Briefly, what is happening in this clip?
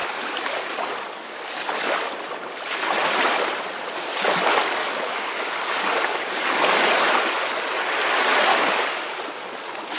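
Ocean surf.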